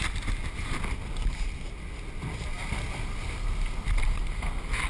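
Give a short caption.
On board a small motor fishing boat under way: a steady low engine rumble with water and wind on the microphone, broken by scattered knocks and thumps on the deck.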